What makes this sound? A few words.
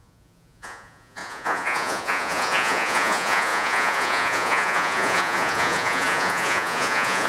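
applause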